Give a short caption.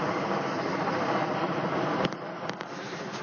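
Helicopter flying overhead: a steady rotor and engine noise.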